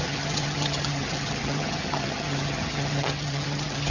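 Plastic parcel wrapping rustling and crinkling as it is handled and opened, with a faint tick about two seconds in and one sharp snap about three seconds in.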